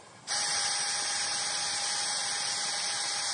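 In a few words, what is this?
power drill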